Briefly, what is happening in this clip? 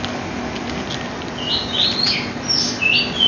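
A small bird singing.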